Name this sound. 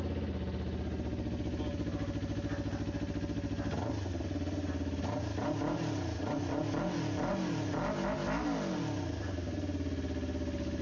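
motorcycle engine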